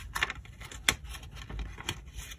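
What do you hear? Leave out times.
A square of origami paper being collapsed along its pre-made creases by hand.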